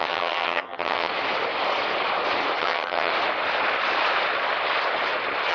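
Ocean surf breaking and washing up a sandy beach in a strong onshore wind, heard as a steady rushing noise with wind buffeting the microphone.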